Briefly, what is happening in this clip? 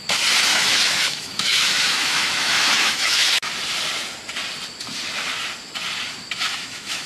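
Sand and cement being worked with hand tools.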